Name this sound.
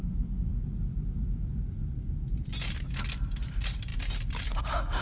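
gasp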